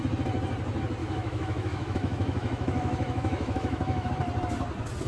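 Motorcycle engine running steadily, with a low hum and rapid, even firing pulses.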